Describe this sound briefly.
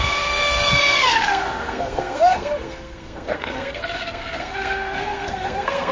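Brushless electric motor of an RC racing catamaran, a 3674-size 2200kv motor, whining at high throttle.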